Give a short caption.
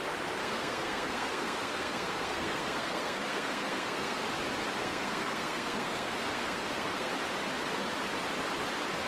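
Steady rushing of a creek cascading over rock at the top of a waterfall, an even, unbroken noise.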